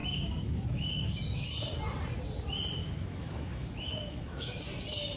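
A bird chirping, short calls repeated roughly once a second, over a low steady rumble.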